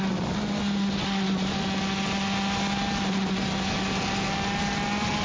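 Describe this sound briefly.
125cc two-stroke superkart engine running at high revs.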